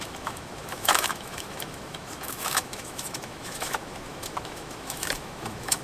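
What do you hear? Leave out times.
Dry crackling and rustling of a coconut's stalk and the palm's fibres as the coconut is twisted round and round to break it off the tree, with irregular sharp cracks.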